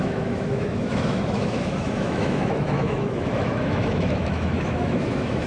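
Steady low rumble of an approaching passenger train, mixed with the wash of wind and rain.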